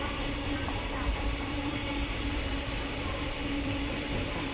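Freight train wagons rolling past on the rails: a steady rumble of wheels on track, with a constant hum underneath.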